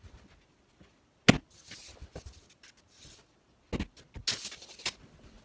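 Steel tape measure being handled while checking a cabinet carcass for square: a few sharp clicks and knocks with short scraping rushes in between as the blade is stretched out and slides back.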